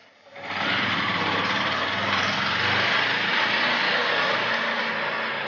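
Tuk-tuk's small engine running as the auto-rickshaw pulls away, coming in about half a second in and then holding steady.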